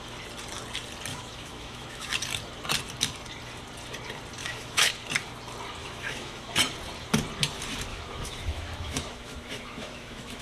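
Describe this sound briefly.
Filleting knife cutting a red sea bream on a plastic cutting board.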